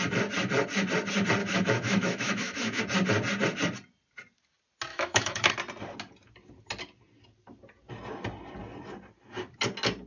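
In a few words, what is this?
hand saw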